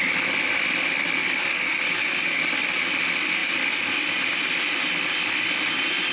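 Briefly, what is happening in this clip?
Food processor running continuously, its blade chopping pitted prunes into a wet mix of milk, egg and orange juice. A steady motor whine starts abruptly just after the opening and slowly climbs in pitch.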